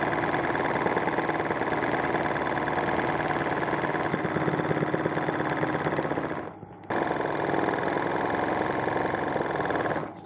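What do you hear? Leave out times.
Sewing machine doing hand-guided embroidery with gold metallic thread, running fast and steady with a rapid needle rhythm.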